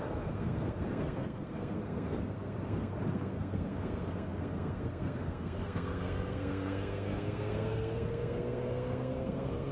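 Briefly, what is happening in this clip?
Suzuki GSX-S1000's inline-four engine running under way with wind noise.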